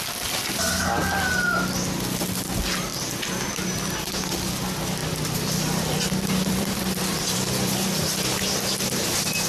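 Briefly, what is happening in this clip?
Sauce-basted steak sizzling on a wire grill over charcoal, with scattered pops and crackles as it is brushed.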